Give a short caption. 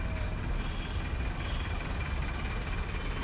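Busy street traffic dominated by a bus engine running close by, a steady low rumble with no pauses.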